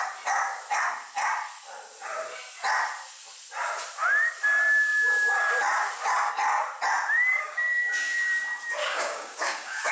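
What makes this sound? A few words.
puppy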